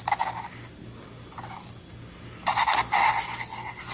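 Paper rustling as an old folded brochure is handled and unfolded. There are a few light crinkles at the start and a louder rustle about three seconds in.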